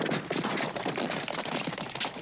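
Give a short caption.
Hoofbeats of several ridden horses running over dry ground: a quick, irregular run of hoof strikes.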